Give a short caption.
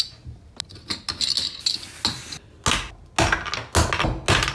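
White plastic resin-mold bars and blocks being pulled apart and knocked loose from a cured epoxy pour, with irregular clicks, rattles and scrapes.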